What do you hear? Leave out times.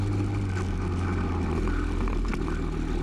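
Briggs & Stratton LO206 single-cylinder four-stroke kart engine running at racing speed, heard on board the kart. Its note rises and falls as the kart accelerates out of and slows into corners.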